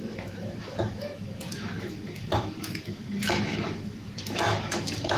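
Handling noise of a coiled charging cable being unwrapped from its twist tie: scattered small clicks and rustles, with two louder taps near the end.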